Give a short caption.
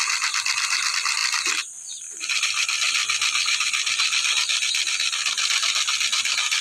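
Battery-powered toy pistol firing, its electric mechanism giving a fast, even, buzzing rattle.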